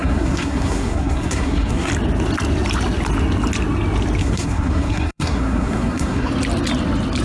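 Hands working through shallow muddy water: scattered small wet squelches and splashes over a steady low rumble of outdoor noise.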